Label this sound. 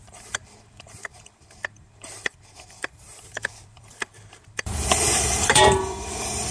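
hydraulic press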